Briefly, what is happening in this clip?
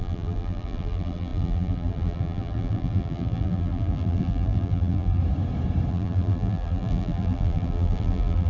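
Two coupled CC 202 diesel-electric locomotives running light past at speed.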